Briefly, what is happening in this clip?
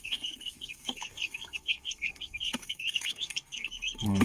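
Chicks peeping constantly in a dense run of short high-pitched chirps around their mother hen.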